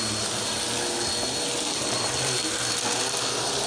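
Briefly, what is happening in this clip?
Upright bagless vacuum cleaner running steadily over carpet, its motor holding a constant pitch with the brushroll turning.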